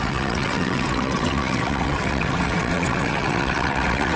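Steady trickling, splashing water: the wash of a radio-controlled model boat on the water.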